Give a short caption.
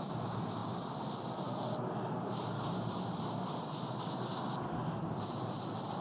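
Breath blown through a Bark Art blow pen, spraying marker ink onto a dog's hair: three blasts of high hiss.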